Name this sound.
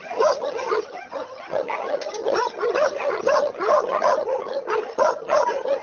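dogs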